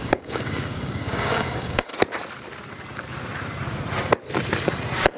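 Multi-shot aerial firework firing in succession: six sharp bangs at uneven spacing, two of them close together about one and a half seconds in, with a rushing hiss between the shots.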